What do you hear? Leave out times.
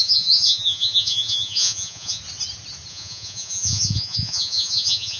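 Songbirds singing in woodland, with repeated quick trilled phrases coming and going.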